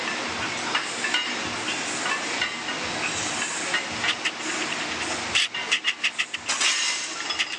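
Loaded barbell being lifted and set down: steady gym background hiss with a few knocks of the iron plates, then a quick run of about seven clanks near the end as the bar comes to rest on the floor.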